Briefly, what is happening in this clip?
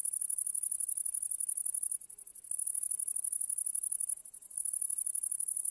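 A bush-cricket (grasshopper) singing.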